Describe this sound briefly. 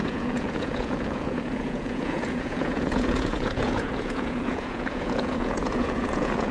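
Wind rushing over the microphone and knobby mountain-bike tyres rolling fast over loose stony ground on a descent, with scattered small clicks and rattles from stones and the bike.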